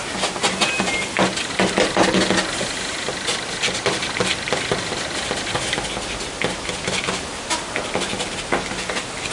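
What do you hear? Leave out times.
A plastic card scraping over wet cotton watercolour paper in short, faint scratchy strokes, etching lighter texture out of the paint. The strokes come scattered.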